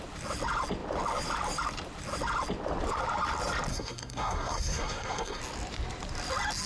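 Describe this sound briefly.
Spinning reel cranked to retrieve a lure, its gears whirring and rattling in uneven spells.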